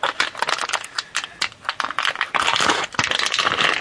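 Foil wrapper of a Pokémon trading card pack being torn open and crinkled by hand: irregular crackling, busiest in the last second or so.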